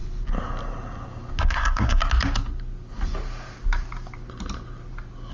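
Typing on a Skyloong AK84S 75% mechanical keyboard fitted with stock Chocolate Silver switches and GK1 PBT keycaps: keystroke clacks, loudest in a fast run about one and a half seconds in, with sparser keystrokes after.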